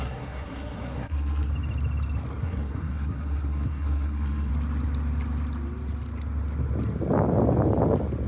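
Low steady drone of a cruise boat's engine heard from on board, with wind on the microphone; the drone starts after a cut about a second in. A brief louder burst of sound comes about seven seconds in.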